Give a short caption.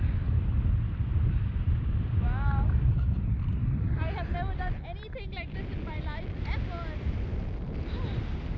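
Airflow buffeting an action camera's microphone in tandem paraglider flight.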